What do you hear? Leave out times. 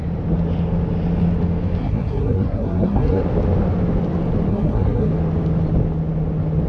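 Off-road 4x4 driving.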